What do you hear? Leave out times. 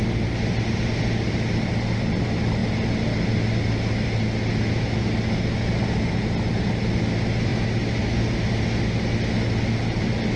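Cessna 172's piston engine and propeller heard from inside the cockpit, running with a steady drone.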